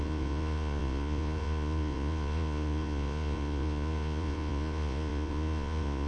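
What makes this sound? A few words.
engine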